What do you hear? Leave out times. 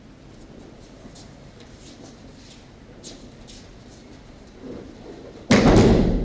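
A body landing in a breakfall on aikido tatami mats after a throw.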